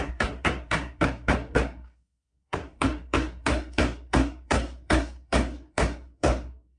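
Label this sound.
mallet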